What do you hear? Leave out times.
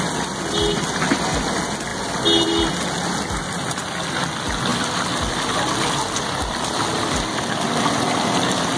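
Busy street noise: motor traffic running nearby under a steady hiss.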